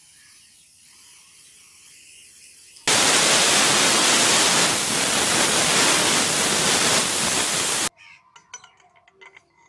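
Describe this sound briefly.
Aerosol spray-paint can hissing as paint is sprayed onto a hatchet head and handle.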